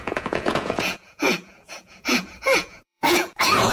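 A performer's voice panting and gasping for breath, out of breath after running: a quick run of short pants, then a few separate gasps, and the loudest heavy breath near the end.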